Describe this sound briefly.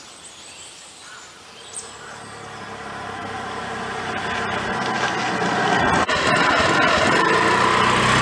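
Birds calling and chirping.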